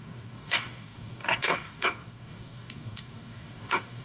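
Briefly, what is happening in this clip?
Small metal cylinders of a magnetic pen clicking sharply against each other and tapping down on a wooden table, about ten scattered clicks over a faint steady hum.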